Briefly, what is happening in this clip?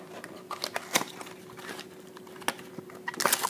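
Trading card packs and their wrappers being handled.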